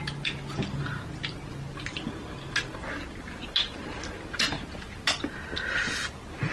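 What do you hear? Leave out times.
Metal spoons clinking and scraping against a glass bowl of whipped cream, in irregular sharp clinks with a few louder knocks, along with close-miked sounds of eating juicy fruit.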